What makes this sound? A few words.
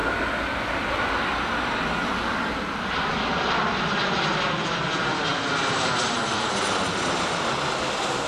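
jet airliner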